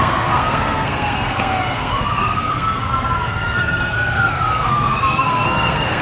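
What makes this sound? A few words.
siren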